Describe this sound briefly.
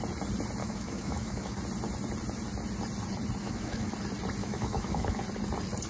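Gram-flour-battered potato slices deep-frying in hot vegetable oil in a pan: a faint, steady bubbling sizzle with small scattered crackles.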